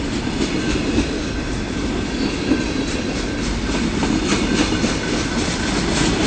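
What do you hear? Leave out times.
Freight train of covered hopper cars rolling past, a steady rumble of steel wheels on rail with occasional clicks over the rail joints.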